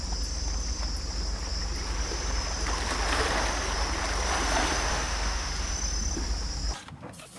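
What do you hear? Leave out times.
Outdoor waterside ambience: wind rumbling on the microphone and water washing, with a steady high-pitched whine above.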